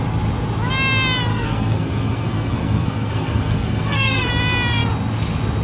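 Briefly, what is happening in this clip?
Domestic cat meowing repeatedly: about six drawn-out meows, each sliding slightly down in pitch, with a low steady hum underneath.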